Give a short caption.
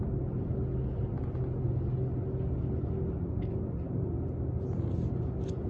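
Steady low machine hum with a few constant low tones, even and unchanging throughout.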